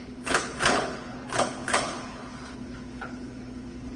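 Sharp clicks and knocks of hand tools working on the car's underside, four louder ones in two pairs about a second and one and a half seconds in, with a few fainter ticks, over a steady low hum.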